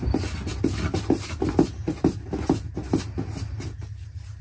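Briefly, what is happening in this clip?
Hands rubbing flour over a large metal tray and patting and rolling balls of bread dough.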